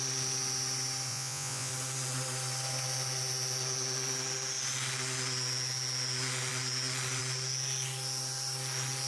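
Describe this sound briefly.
Handheld machine car polisher running with its pad pressed on the paint during a stage-one polish: a steady motor hum with a high whine.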